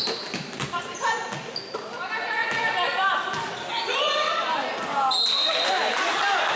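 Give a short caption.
Basketball dribbled and bouncing on a hardwood gym floor among players' running feet, under indistinct shouting and chatter from players and spectators, echoing in the gymnasium.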